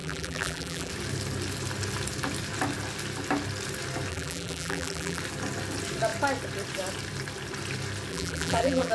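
Rohu fish steaks sizzling steadily as they shallow-fry in hot oil in a pan. A fork now and then clicks against the pan as the pieces are moved.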